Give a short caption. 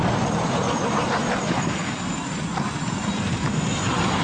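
Tandem-rotor helicopter running close by: a steady high turbine whine over the rhythmic beat of its rotors.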